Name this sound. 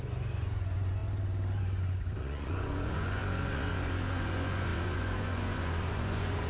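ATV engine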